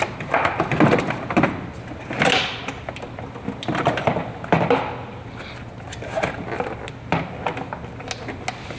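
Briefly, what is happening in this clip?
Hard plastic air intake parts being handled and unclipped in an engine bay: scattered clicks, knocks and rattles.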